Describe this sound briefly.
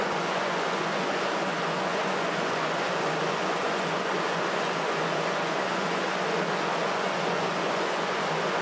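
Water rushing steadily through a sewer, an even rush with little low rumble.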